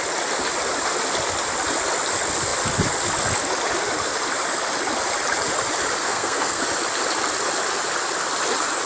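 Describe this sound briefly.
Shallow stream flowing over pebbles and small stones, a steady babbling rush of water.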